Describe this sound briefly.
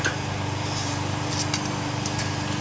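Steady low mechanical hum, with a few faint light clicks of a steel feeler gauge being worked between a rocker arm and a valve stem.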